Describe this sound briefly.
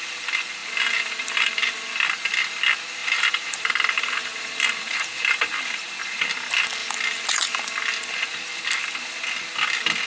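Close-up handling sounds of small crafting parts: quick crinkling of a plastic bag and light clicks and squeaks of small metal rings being worked onto kraft paper tags.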